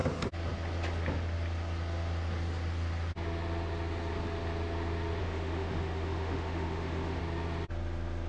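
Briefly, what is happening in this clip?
Steady mechanical hum of barn machinery, a low drone with several steady tones.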